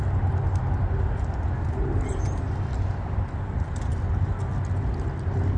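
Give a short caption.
Steady low rumble of a tugboat's diesel engines pushing loaded barges upriver.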